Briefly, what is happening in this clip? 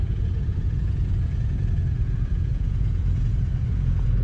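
Motorcycle engines idling and running at low speed, the nearest a Royal Enfield Interceptor 650 parallel twin.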